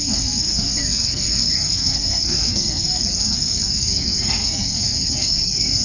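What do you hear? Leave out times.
Steady, unbroken high-pitched chorus of summer cicadas singing, over a low continuous rumble.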